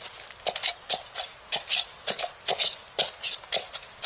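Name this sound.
digging pole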